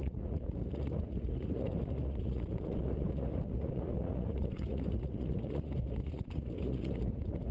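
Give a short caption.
Mountain bike riding a rough dirt trail, heard from a helmet-mounted GoPro: a steady low rumble of wind on the microphone and tyres on dirt, with scattered knocks and rattles from bumps.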